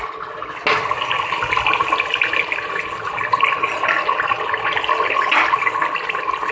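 Oil and spices sizzling steadily in a hot pot, starting about half a second in after a sharp click, with another sharp click about five seconds in.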